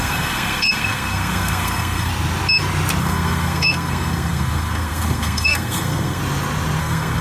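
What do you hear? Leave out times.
ATM keypad beeping as the digits of an account number are keyed in: about a dozen short, high beeps at uneven intervals, over a low steady hum.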